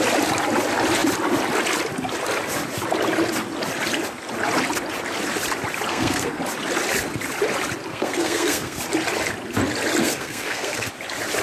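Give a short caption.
Floodwater splashing and sloshing around the person filming as they move through it, with wind buffeting the phone's microphone.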